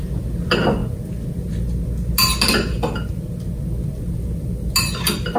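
A spoon clinking against a bowl a handful of times as chopped cherry tomatoes are scooped from one bowl into another; the sharpest clinks come about two and a half and five seconds in.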